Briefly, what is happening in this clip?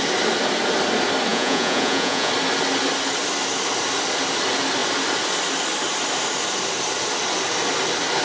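Homemade turbojet built from a Volvo TD04HL-13G turbocharger running steadily: a loud, even rush with a high whine that drifts slowly in pitch.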